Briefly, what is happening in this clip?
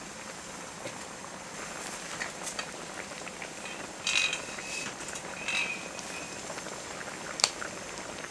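Steady hiss of rain falling, with scattered drip ticks.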